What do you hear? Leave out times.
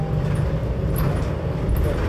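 Cabin sound of a New Flyer XD60 diesel articulated bus under way: a low engine rumble.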